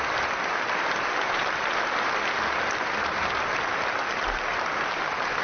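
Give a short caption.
Audience applauding steadily, a sustained even clapping that does not fade.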